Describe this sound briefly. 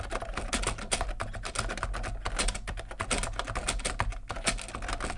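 Fast continuous typing on a Soviet TC7063 terminal keyboard with contactless magnetic reed switches: a dense, irregular clatter of ABS keycaps bottoming out, among them the strokes of its very rattly spacebar.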